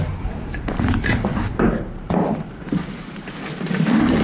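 Irregular knocks and clunks of a firefighter's gear against a metal ladder and ceiling joists while climbing up into an attic, with a low rumble near the end.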